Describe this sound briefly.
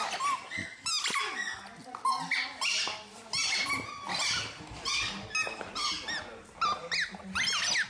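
Kong Squeeze rubber squeaky ball squeaked over and over as dogs chew it, in quick, irregular runs of short high squeaks.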